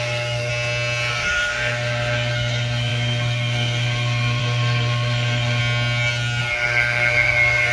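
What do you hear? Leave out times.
Corded electric hair clippers running with a steady buzz as they cut a client's hair.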